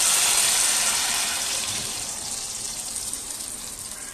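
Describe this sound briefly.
Hilsa fish pieces cooking in spiced masala in a pan, with a steady sizzle and a few knocks of a utensil against the pan.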